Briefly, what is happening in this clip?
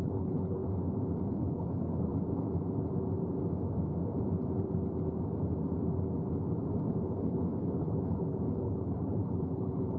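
Cabin noise of an Airbus A321-231 in flight, heard from a window seat: the steady hum of its IAE V2500 turbofans and the rush of air over the fuselage, with a couple of held drone tones running through it.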